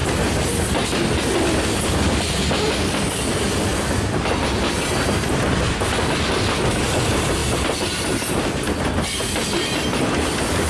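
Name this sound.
freight train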